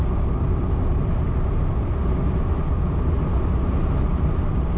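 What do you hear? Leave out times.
Steady low rumble of a car driving along, heard from inside the cabin: tyre and road noise with the engine underneath, unbroken throughout.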